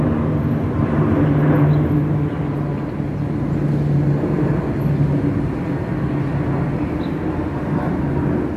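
Twin-engine jet airliner flying overhead, its engines a steady low rumble that fades slightly near the end.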